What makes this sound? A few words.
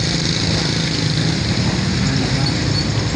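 motorcycle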